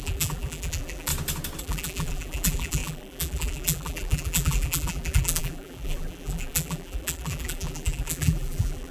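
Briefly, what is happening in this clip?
Typing on a computer keyboard.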